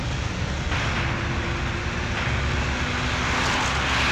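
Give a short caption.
Car engine racing as a Hindustan Ambassador speeds over a rough dirt track, with a dense low rumble throughout.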